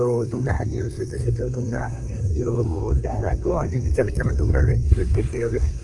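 A steady, high-pitched insect drone runs under a man's talking voice, with low rumble from wind on the microphone.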